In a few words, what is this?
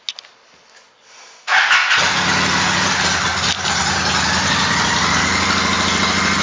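motorcycle engine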